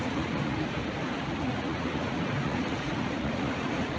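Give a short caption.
Motor riverboat under way: its engine hums steadily at a low pitch under an even wash of water and wind noise, heard from the lower deck at the stern.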